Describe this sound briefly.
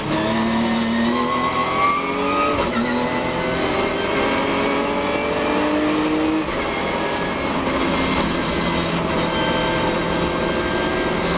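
Nissan 370Z race car's V6 engine heard from inside the cockpit, accelerating hard with the pitch rising and dropping back at each upshift. It eases off and picks up again through the corners.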